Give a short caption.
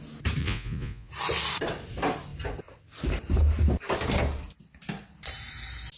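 A quick run of household handling sounds: thumps, clicks and door-like knocks.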